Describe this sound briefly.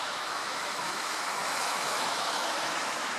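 Road traffic on a wet, snowy street: the hiss of tyres on slush swells and fades as vehicles pass.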